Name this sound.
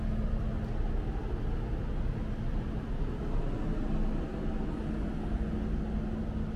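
ambulance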